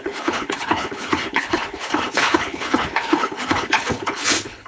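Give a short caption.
Imperial Super Diesel single-cylinder hit-and-miss engine being hand-cranked.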